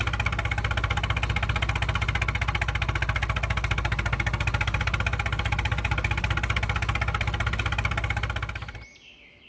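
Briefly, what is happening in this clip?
Vehicle engine running steadily at idle.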